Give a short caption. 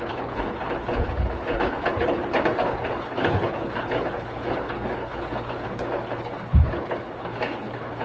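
Steady rain falling.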